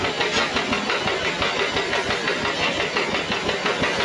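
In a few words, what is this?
truck engine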